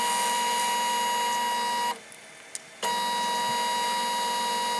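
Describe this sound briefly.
Metal lathe running while a cutter in its spindle mills a mild steel block, a steady whine made of several fixed pitches.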